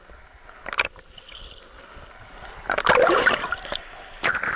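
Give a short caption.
Muffled sloshing and gurgling of seawater recorded by an underwater camera, broken by irregular sharp clicks and knocks.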